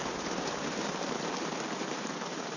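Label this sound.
rain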